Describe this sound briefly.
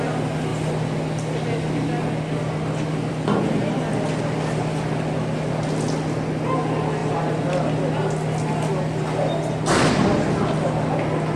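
Indoor pool hall ambience: a steady low hum under indistinct background voices and chatter.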